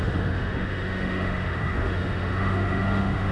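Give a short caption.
Honda Activa scooter's single-cylinder engine running steadily under way.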